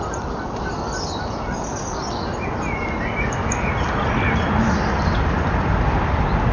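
Wild birds chirping, with a few short sharp high chirps and softer warbling calls, over a steady low outdoor rumble that grows slightly louder about halfway through.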